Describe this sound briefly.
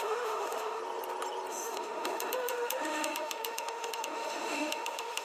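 Knife chopping garlic cloves on a cutting board.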